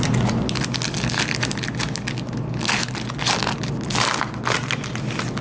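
Foil trading-card pack wrapper crinkling and crackling as it is handled and pulled open by hand. The crackles are irregular and come loudest in clusters about three to five seconds in.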